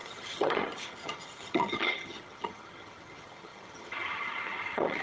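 Pieces of wood being handled on a workbench: a handful of separate wooden knocks as boards and strips are picked up and set down, over a steady background hiss that gets louder about three and a half seconds in.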